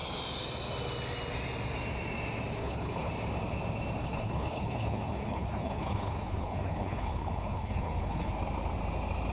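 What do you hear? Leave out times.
Diesel train running with a steady low rumble.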